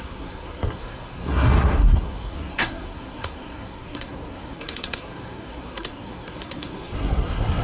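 Sharp metallic clicks of a Manfrotto 645 FAST carbon twin-leg tripod's leg locks and fluid head controls being snapped, about a dozen spread over several seconds, some in quick clusters. They follow a soft whoosh with low thuds, and a rising whoosh starts to build near the end.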